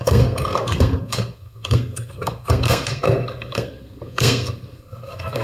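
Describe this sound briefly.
Irregular small clicks, knocks and brief scrapes from the parts of a 1950s VEB Optima Bambino pointer typewriter as its letter layout strip is lifted off and refitted to change the layout.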